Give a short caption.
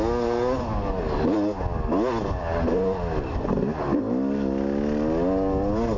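Dirt bike engine revving up and falling back again and again as the rider opens and closes the throttle and shifts gears along a twisting trail.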